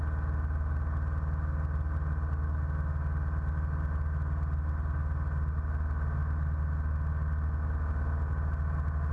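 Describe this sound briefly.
Light aircraft's piston engine and propeller running at a steady drone, heard from inside the cockpit, with no change in power.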